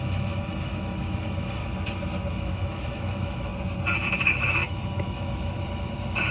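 Passenger train running with a steady low rumble, and a brief high squeal about four seconds in and again near the end.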